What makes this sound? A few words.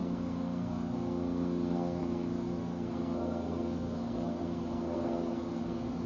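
mechanical hum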